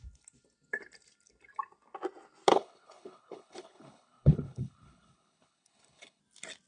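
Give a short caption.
Hand potato masher working boiled potatoes with a little milk: irregular wet squishing.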